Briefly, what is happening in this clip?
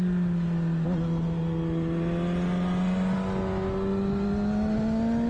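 Motorcycle engine running hard on a race track, its pitch rising and falling with the revs through the corners.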